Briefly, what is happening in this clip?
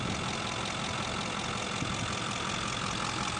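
A Ford 6.4L V8 turbo diesel (Power Stroke) engine idling steadily.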